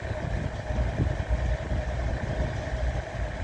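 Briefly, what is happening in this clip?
Diesel locomotives of a stopped freight train idling with a steady low rumble.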